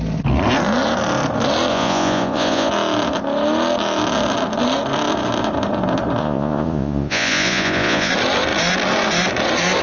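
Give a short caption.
Car engines revved over and over, the pitch climbing and dropping with each blip of the throttle. The sound changes abruptly several times, with different revving cars in turn.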